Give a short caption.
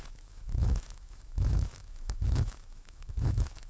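ASMR head-patting sound.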